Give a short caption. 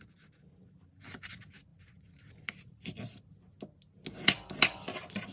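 A sheet of heavyweight mixed-media paper being folded and creased with a bone folder.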